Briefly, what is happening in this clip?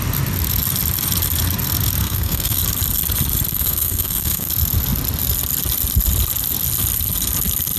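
Steady outdoor background noise: an even high hiss over a low rumble, with no distinct events.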